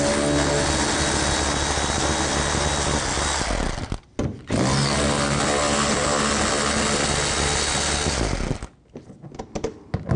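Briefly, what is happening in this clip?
Cordless electric ratchet spinning a 7mm socket to back out the inner fender liner screws.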